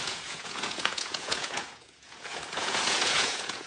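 Plastic bag crinkling as crushed Oreo cookie crumbs are shaken out of it into a mixing bowl. There are two spells of rustling with a short lull about halfway.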